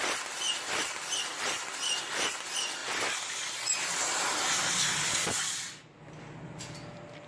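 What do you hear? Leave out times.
Fiber laser cutter cutting sheet steel with an oxygen assist-gas jet.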